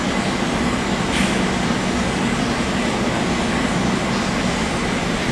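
Steady low hiss and hum of room tone, with one faint short tick about one and a half seconds in.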